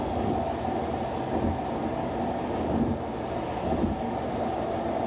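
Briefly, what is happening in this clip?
Steady rumble of a car driving at town speed, engine and tyre noise on asphalt, with a couple of low thumps from bumps in the road.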